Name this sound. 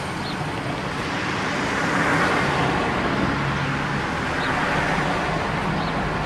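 street traffic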